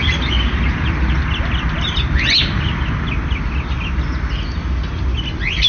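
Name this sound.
bird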